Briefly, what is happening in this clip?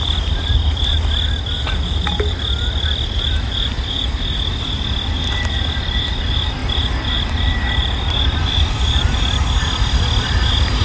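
Insects chirping in a steady, fast-pulsing trill.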